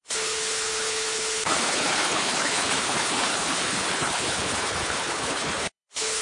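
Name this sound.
rushing water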